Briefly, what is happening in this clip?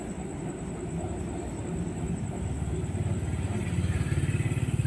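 Diesel engine of the stalled KAI CC 206 locomotive turning over during a restart attempt.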